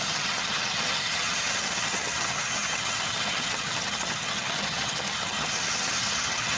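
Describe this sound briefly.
Valtra T151 tractor's diesel engine running steadily under load as it pulls a tillage implement through the field, growing gradually louder as it approaches.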